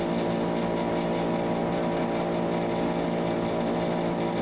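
Steady low electrical hum with faint hiss (room tone from the narrator's microphone), and a faint click about a second in.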